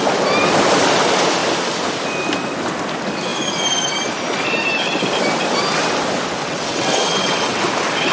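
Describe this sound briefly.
Sea and wind rushing past a square-rigged sailing ship under way in a strong blow.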